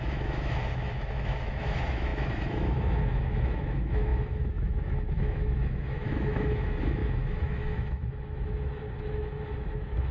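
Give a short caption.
Motorcycle running on a trail ride, its engine drone under a heavy low rumble.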